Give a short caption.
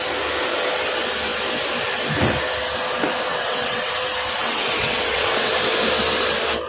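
LG rooftop package air-conditioning unit running.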